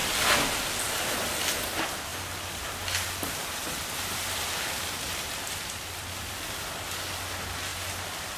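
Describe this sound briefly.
Salt trickling and spilling from cut stocking pouches onto a wooden floor.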